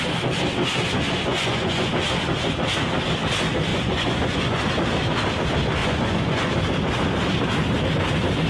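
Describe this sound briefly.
NA class 2-6-2 narrow-gauge steam tank locomotive working a train, its exhaust chuffs quickening and growing louder as it approaches.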